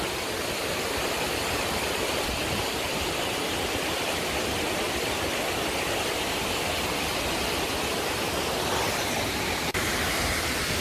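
Steady rushing of a whitewater mountain stream tumbling over rocks, with heavy rain falling.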